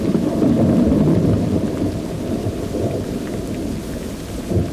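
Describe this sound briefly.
Thunder rolling.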